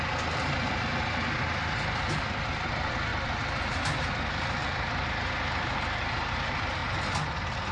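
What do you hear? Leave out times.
Engine of a homemade tracked rice-hauling carrier running steadily as the machine crawls up steel ramps onto a trailer, with a few sharp metallic clanks.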